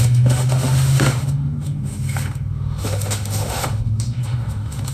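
Packaging being handled while items are taken out of a camera box: rustling and a few sharp clicks, busiest in the first second or so, then fainter, over a steady low hum.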